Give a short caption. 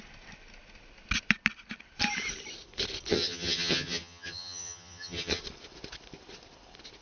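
5-inch gauge coal-fired Martin Evans 'Simplex' steam locomotive and its train running along the track.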